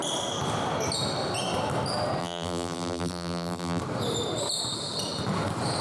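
Basketball game on a hardwood gym floor: sneakers squeak in many short, high chirps as players cut and defend, with a basketball bouncing now and then.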